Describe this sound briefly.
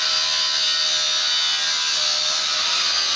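Angle grinder cutting through square steel tubing. There are two long stretches of steady grinding, and between and after them come shorter on-off bursts as the disc bites and lifts.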